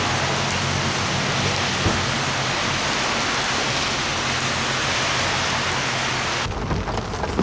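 Steady rain falling on wet pavement, an even hiss with a faint low hum beneath it. Near the end the sound changes abruptly to a quieter patter with a few scattered ticks of drops.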